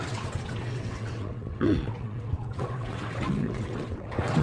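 Pool water sloshing and lapping, with a couple of brief louder splashes, about one and a half seconds in and near the end, as a swimmer moves about and ducks under the surface.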